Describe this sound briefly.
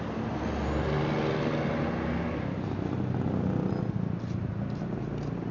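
Heavy street traffic passing close by.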